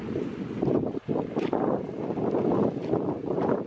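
Wind buffeting the camera's microphone: a loud, uneven, gusty rumble, with a brief lull about a second in.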